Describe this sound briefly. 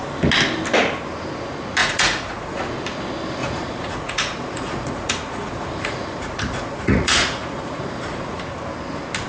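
Irregular clicks and knocks of a small screwdriver and screws being worked on a metal server slide rail, about a dozen in all, over a faint steady hum.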